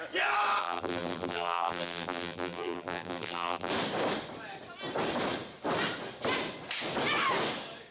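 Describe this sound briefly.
Bodies hitting a wrestling ring's mat, repeated thuds and slams, over near-constant voices.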